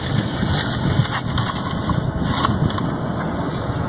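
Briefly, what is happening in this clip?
Keys jangle at the ignition.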